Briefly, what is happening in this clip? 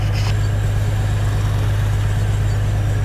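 A steady low hum.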